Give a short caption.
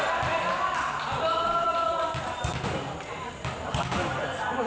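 Players' voices calling out across a covered concrete court.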